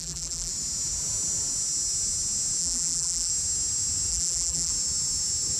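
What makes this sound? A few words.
ambient hiss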